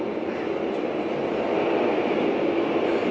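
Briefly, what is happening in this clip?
Steady running noise of a moving passenger train heard inside the carriage.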